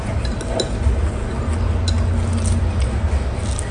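A few faint, scattered clinks of a metal spoon against a bowl and plate, over a low steady background rumble.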